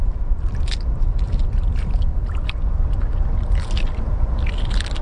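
Small splashes of hands working in shallow seawater and sharp clicks of clam shells knocking together as they are gathered and rinsed, over a steady low rumble of wind on the microphone.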